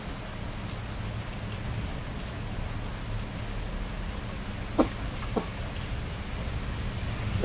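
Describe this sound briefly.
Steady rain falling on wet pavement and surrounding surfaces, with a few close drips.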